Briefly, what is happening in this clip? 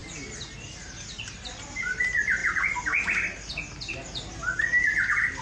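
Many caged songbirds chirping together.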